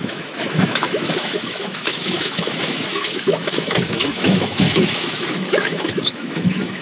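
Water sloshing and slapping against the hull of a small boat at sea, with scattered sharp knocks and clicks, the loudest a little after the middle.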